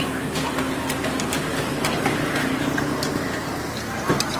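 Meat chunks sizzling on a hot charcoal grill grate: a steady hiss broken by many sharp crackles and clicks as fat spits and the tongs touch the grate, over a steady low hum.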